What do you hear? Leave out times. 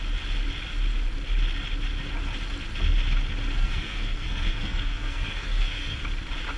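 Steady wind and water noise aboard a sailboat heeling under sail in choppy water, with a low rumble of wind buffeting on the microphone.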